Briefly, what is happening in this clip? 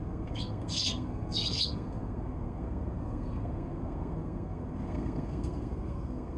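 Eurasian tree sparrows giving short, high chirps in scattered clusters, over a steady low background rumble.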